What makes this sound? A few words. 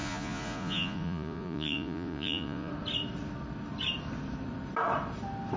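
budgerigar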